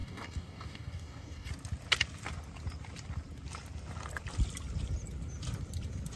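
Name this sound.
pebbles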